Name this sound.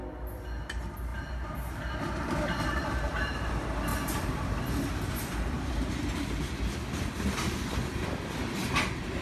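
freight train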